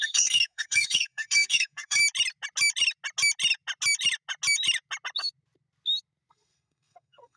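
Grey francolin calling: a long series of loud, harsh notes repeated about every half second, stopping about five seconds in, with one short note after.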